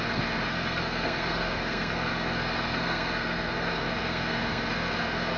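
Kia Rio sedan's engine idling steadily.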